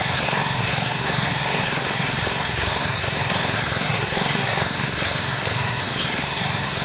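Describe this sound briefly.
Front-tine garden tiller's small gas engine running steadily as its tines churn through dry soil.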